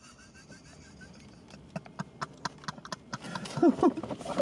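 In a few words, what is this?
human voice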